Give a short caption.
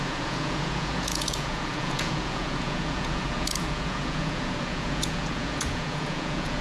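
Light, scattered clicks and rattles of a Thermaltake CPU heatsink and its small parts being handled and unpacked, over a steady low hum.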